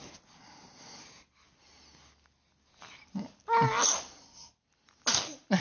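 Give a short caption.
Young infant fussing.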